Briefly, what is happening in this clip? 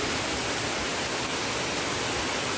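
Heavy rain pouring down steadily, a dense even hiss.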